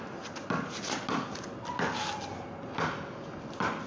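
Basketball dribbled on concrete: about seven sharp bounces at an uneven pace, some coming in quick pairs.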